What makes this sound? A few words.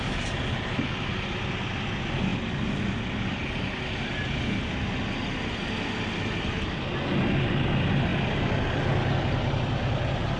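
semi truck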